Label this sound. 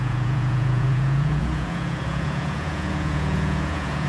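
truck engine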